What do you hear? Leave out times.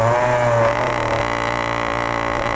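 Yamaha RX 180 two-stroke single-cylinder engine driving an off-road cross kart, revving up and down under throttle. It eases off and winds back up several times, with a few short breaks in the note between.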